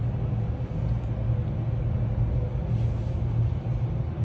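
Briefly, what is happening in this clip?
Steady low background rumble, with a few faint brief hisses.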